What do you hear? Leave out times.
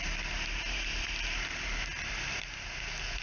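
Onboard sound of a racing kart on a wet track: the engine rising and falling in pitch between corners, under heavy wind rumble on the microphone and a steady hiss of tyres and spray.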